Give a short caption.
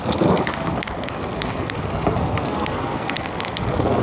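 Wind buffeting the microphone in gusts over a wash of rain and water, with scattered sharp ticks of raindrops.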